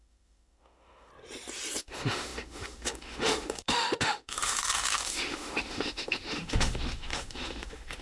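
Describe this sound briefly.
A person chewing and crunching mouthfuls of food close to the microphone, in quick clicking bites.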